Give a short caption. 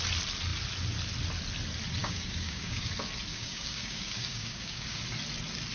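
Battered butterfish fillets sizzling steadily as they fry in oil in a frying pan over medium heat.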